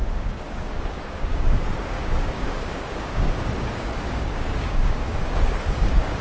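Wind buffeting the microphone in uneven gusts, over a steady wash of sea waves.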